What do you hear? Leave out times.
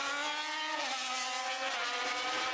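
Racing motorcycle engine revving.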